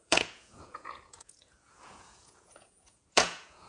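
Two sharp clicks about three seconds apart, with a few faint crackles between them, as tanghulu skewers with a hardened sugar coating are handled and set down in a clear plastic tray.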